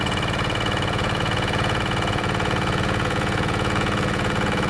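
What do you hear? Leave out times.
Two-wheel walking tractor's single-cylinder diesel engine running steadily while it drives a rotary tiller through dry soil.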